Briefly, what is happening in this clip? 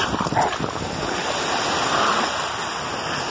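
Steady rush of wind and surf at a beach, with wind buffeting the microphone.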